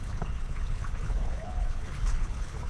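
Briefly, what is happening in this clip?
Electroacoustic soundtrack: a steady low rumble under a trickling, water-like noise.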